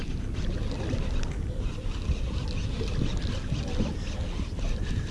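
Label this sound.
boat motor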